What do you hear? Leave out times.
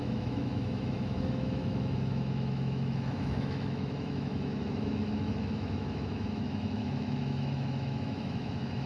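Inside the cabin of a Gillig Advantage low-floor bus under way: its Cummins ISL9 inline-six diesel runs steadily with road noise, the engine note stepping up and down a few times. A faint whine rises and falls over it.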